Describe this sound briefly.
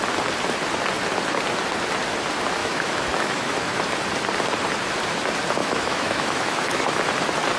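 Steady rain.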